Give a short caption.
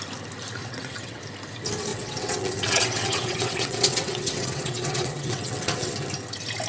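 Plastic whisk stirring a thin batter of matsun (yogurt), egg, flour and water in a steel pot: a steady liquid swishing with quick clicks of the whisk against the metal.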